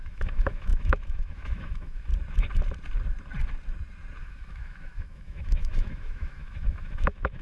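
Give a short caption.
Mountain bike descending a rough dirt forest singletrack: steady wind buffeting on the microphone, with the bike rattling and knocking over rocks and roots many times.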